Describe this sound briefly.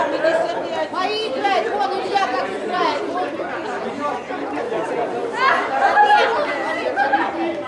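Many people talking at once: overlapping chatter of players and onlookers.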